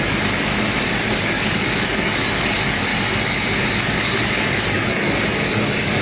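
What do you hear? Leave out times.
Steady drone of industrial machinery running: a constant hum with a thin high whine over it and no let-up.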